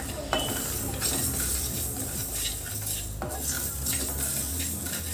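A spatula stirring and scraping mustard and fenugreek seeds around a dry steel kadai, the seeds rattling over the metal as they dry-roast, with a few small clicks.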